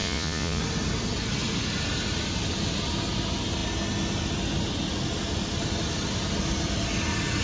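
Cadillac Escalade's V8 engine idling steadily, a low hum under a faint hiss.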